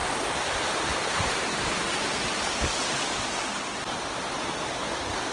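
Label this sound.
ocean waves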